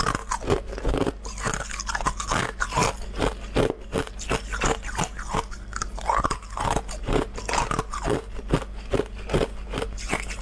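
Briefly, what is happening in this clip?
Hard frozen ice cubes being bitten and chewed: a dense, continuous run of sharp cracks and crunches.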